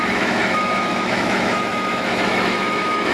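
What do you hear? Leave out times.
CAT compact track loader running hard while driving a hydraulic Erskine 1812 snowblower attachment.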